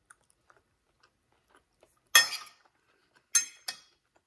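Eating noises from a fried, cornmeal-coated salmon croquette at a plate: a few faint small clicks, then two sharp, crisp sounds about a second apart.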